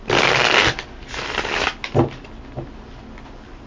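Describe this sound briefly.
A tarot deck shuffled by hand.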